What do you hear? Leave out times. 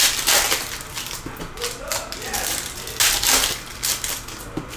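Wrappers of 2018 Panini Contenders football card packs being torn open and crinkled by hand, in irregular bursts of crackling.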